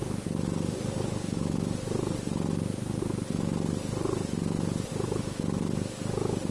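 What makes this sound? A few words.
cat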